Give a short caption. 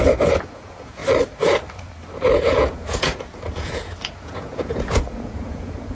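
A pen writing on lined paper: faint, short strokes in irregular bunches.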